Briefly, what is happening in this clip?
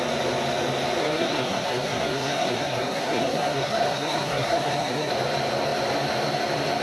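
Single-crank opposed-piston engine running steadily on an engine dynamometer.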